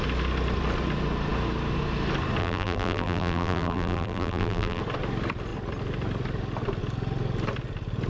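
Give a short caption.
Motor scooter ridden over a rough, stony dirt road: the engine runs steadily under a low rumble.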